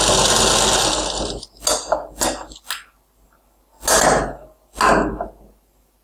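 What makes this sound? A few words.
sewing machine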